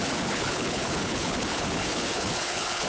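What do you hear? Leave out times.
Loud rush of airflow over the onboard microphone of a VAS Banshee foam flying wing in fast flight.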